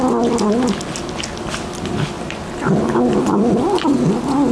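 A domestic cat making a string of short, wavering vocal murmurs while eating wet food from a plate: one run in the first second, a pause, and a second run from about three seconds in. Sharp chewing clicks fill the quieter stretch between them.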